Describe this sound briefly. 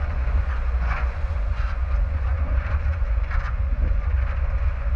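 Off-road vehicle driving along a rutted, waterlogged forest track, heard from a camera mounted on it: a steady heavy low rumble with a faint whine and scattered knocks and rattles.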